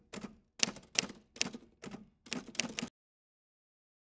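Typewriter keys clacking in short, irregular clusters, stopping abruptly about three seconds in.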